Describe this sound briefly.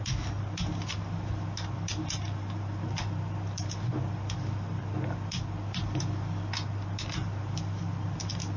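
Small ratcheting torque wrench clicking irregularly as cylinder head bolts are tightened to 9 newton metres, over a steady low hum.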